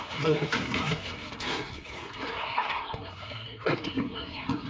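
Plastic packaging crinkling and rustling as a food processor's parts are unwrapped by hand, with small ticks and one sharp knock of the parts just under four seconds in.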